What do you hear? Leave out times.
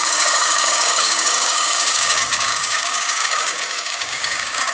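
Gouge cutting into green cedar spinning on a wood lathe, a steady hiss of shavings peeling off as the inside of a bowl is hollowed.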